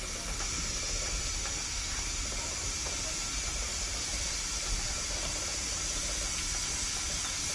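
Narrow-gauge steam locomotive heard from its own footplate while running: a steady low rumble with a faint hiss of steam.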